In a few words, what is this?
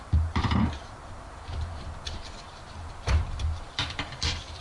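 computer case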